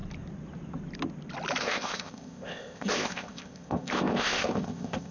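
A hooked fish splashing at the surface right beside a kayak, in three short bursts, the last and loudest about four seconds in, with a few light knocks in between.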